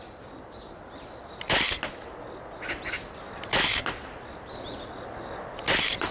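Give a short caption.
Tokyo Marui MTR-16 G Edition gas blowback airsoft rifle firing.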